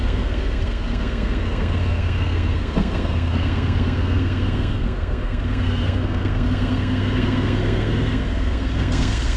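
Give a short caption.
KTM parallel-twin adventure motorcycle engine running under way, with wind rushing past.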